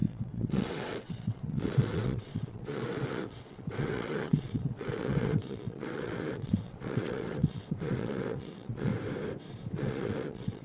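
Rhythmic puffs of air blown into the glowing coals of a barrel stove, starting about half a second in and coming a little under two a second, fanning the coals up toward flame.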